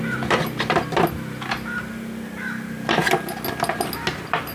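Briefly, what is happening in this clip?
Keys jangling and clicking in a motorcycle's side-cover lock as it is worked to release the plastic side cover: a scattered series of sharp clicks and light knocks.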